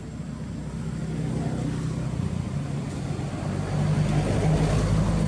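A motor vehicle's engine humming steadily, growing louder as it approaches. It is loudest about four and a half seconds in, then begins to fade.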